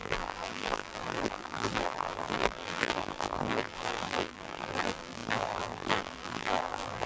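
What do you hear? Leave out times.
Footsteps crunching in snow, a person walking steadily along a snowy trail, as a run of short irregular crunches.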